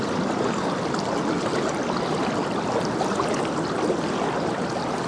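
Shallow river water flowing steadily, an even, constant rush of current.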